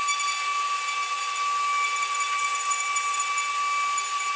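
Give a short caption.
High-speed CNC engraving spindle running at a steady high-pitched whine, with a hiss as its fine pointed cutter engraves brass.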